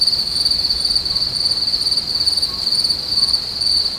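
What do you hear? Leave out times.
Crickets trilling steadily in a high, continuous night chorus.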